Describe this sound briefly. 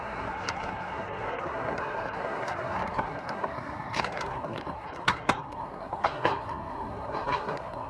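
Steady wind and road noise picked up by a handlebar-mounted action camera on a moving road bicycle, with occasional sharp knocks from the mount over bumps.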